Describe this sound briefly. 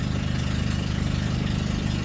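Bangka outrigger boat's engine running steadily under way, a constant low drone with an even hiss over it.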